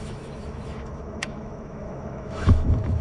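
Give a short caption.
Baitcasting reel being cranked to retrieve a lure, a steady whirring buzz.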